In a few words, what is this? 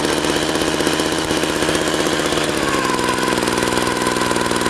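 ice auger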